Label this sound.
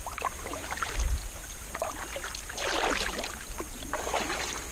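kayak paddle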